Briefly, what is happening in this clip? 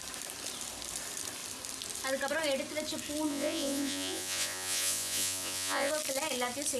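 Chopped shallots, grated coconut and garlic frying in oil in a clay pot, crackling steadily as a wooden spatula stirs them.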